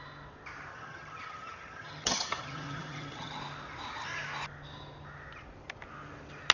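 Crows cawing in the trees while an FAC-rated air rifle fires once about two seconds in, a sharp crack that is the loudest sound. A second, shorter sharp click comes later.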